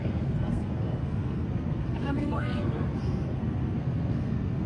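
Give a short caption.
Steady cabin noise of an airliner in flight: an even, loud low rumble of engines and airflow, with faint passenger voices over it.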